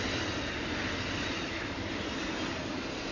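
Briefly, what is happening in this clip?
Amtrak passenger train's locomotive horn sounding the grade-crossing pattern (long, long, short, long).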